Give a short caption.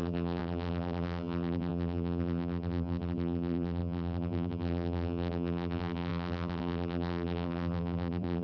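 Wind rushing over the microphone of a small Honda motorcycle riding at road speed, with its engine running underneath.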